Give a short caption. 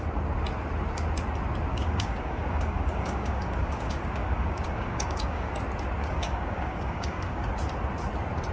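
Great spotted woodpecker pecking at tree bark and wood while foraging for insects.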